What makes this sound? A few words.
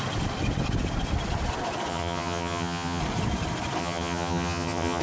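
car engine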